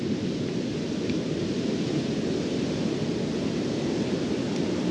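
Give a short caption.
Steady roar of surf breaking on a beach, mixed with wind noise on the microphone.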